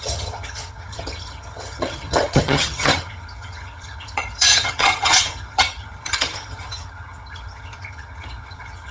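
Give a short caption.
Light metallic clinks, taps and knocks of bent sheet-metal pieces being handled, fitted together and set down on a workbench while the parts are fitted up for welding. The taps come scattered and irregular, several in quick clusters.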